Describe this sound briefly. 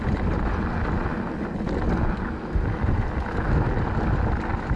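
Wind buffeting the camera microphone over the rumble and rattle of a mountain bike rolling along a rough dirt trail, with short knocks from bumps.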